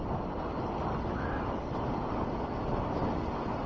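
Honda Fireblade motorcycle's inline-four engine running steadily under way, mixed with a constant rush of wind and road noise.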